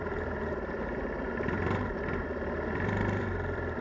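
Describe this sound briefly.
ATV (quad) engine running under way, its note swelling and easing with the throttle.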